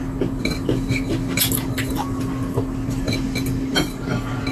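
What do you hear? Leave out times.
Fingers picking up rice from a ceramic plate, tapping and scraping it in a few sharp light clicks and ticks.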